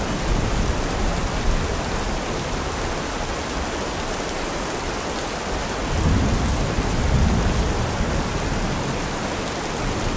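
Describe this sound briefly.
Steady heavy rain with two rolls of thunder.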